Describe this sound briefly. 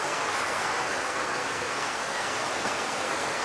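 Big ocean surf breaking and churning in whitewater, heard as a steady, even rush of noise with no single crash standing out.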